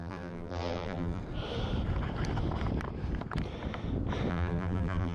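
A man breathing hard between exercises, winded after a weighted carry, with a few scuffing footsteps and clicks on a dirt surface.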